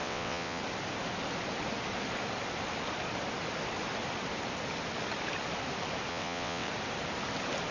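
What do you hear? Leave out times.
Fast mountain river rushing over rapids and a stony bed: a steady, even roar of water.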